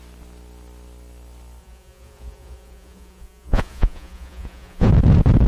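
Steady low hum from an old film print's soundtrack over blank leader, broken by two sharp pops a little before four seconds in and a loud rough crackling burst just under a second long around five seconds in.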